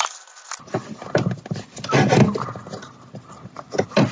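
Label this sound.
file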